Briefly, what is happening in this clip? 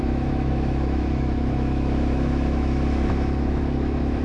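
Quad bike engine running steadily under way.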